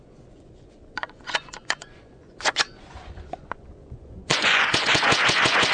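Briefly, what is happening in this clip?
A few sharp clicks as the Rock Island TM22 .22 rifle is handled and readied.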